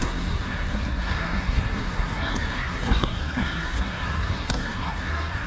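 Outdoor park ambience heard while walking: a steady low rumble with faint distant voices, a few short chirps and occasional light clicks.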